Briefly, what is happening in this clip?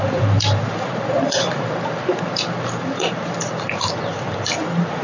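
Mouth sounds of eating rice and chicken curry by hand: irregular wet smacks and sharp clicks of chewing, with the soft squish of fingers mixing rice on a steel plate.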